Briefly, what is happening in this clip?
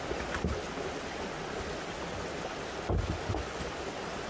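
Steady rush of running spring water.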